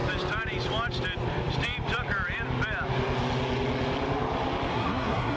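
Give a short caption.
Engines of several mini stock race cars revving, their pitch rising and falling over and over as the cars accelerate, lift and pass.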